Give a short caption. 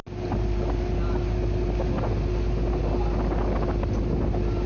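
Boat engine running steadily under way, with wind buffeting the microphone.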